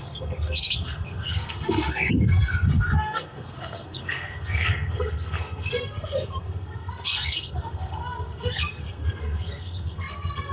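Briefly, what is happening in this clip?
Pigeons moving about a loft, with bursts of wing flapping as they fly up and land on a perch, over many short, high bird chirps throughout.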